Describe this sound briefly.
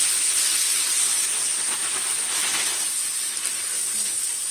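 Food sizzling in a hot pan: a steady hiss that slowly fades.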